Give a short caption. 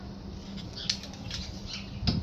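Irregular metallic clicks and rattles of hands working the drum and counter mechanism inside a 1984 Merkur Saturn slot machine, in flurries with short pauses, over a steady low hum.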